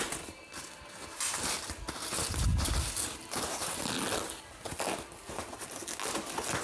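Plastic packaging wrap crinkling and rustling as it is handled and pulled off a suspension part, with a dull thump about two and a half seconds in.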